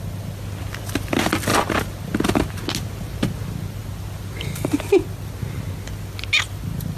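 Scattered light patter, rustles and crunches of a dog and cat scuffling on packed snow, with one brief sharp sound about four and a half seconds in.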